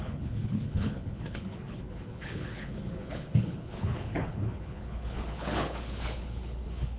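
Dover hydraulic elevator's doors sliding and knocking shut: a series of knocks and clatters. A low steady hum comes in about two-thirds of the way through.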